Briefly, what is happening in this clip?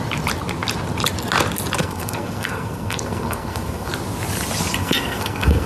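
Pekingese dog crunching dry kibble, with irregular crisp crunches and bites scattered through.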